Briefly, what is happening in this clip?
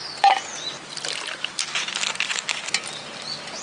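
Soju poured from a bottle into an aluminium mess tin.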